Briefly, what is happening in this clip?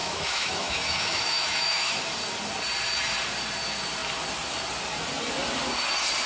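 Commercial upright vacuum cleaner running steadily as it is pushed over carpet, with a thin high motor whine that comes and goes.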